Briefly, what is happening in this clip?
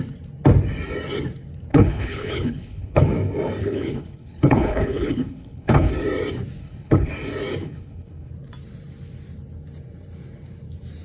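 Hand plane shaving a wooden handle blank.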